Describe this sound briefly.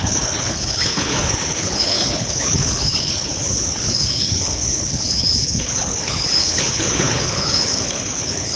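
Fish-market floor ambience: a steady low rumble with indistinct voices of the workers.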